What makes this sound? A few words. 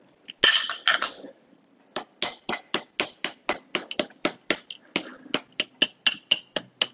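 hammer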